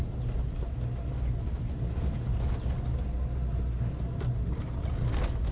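Safari vehicle driving along a forest track: a steady engine and road rumble.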